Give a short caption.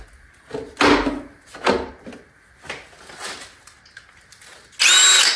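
Cordless drill-driver driving in the screws that hold the plastic cover of an electrical distribution board.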